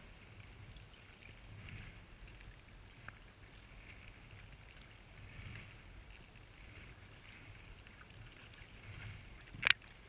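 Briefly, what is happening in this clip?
Kayak paddling.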